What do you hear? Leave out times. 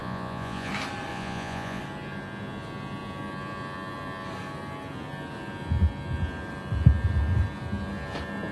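Cordless electric hair clipper buzzing steadily as it cuts hair, its pitch shifting slightly now and then.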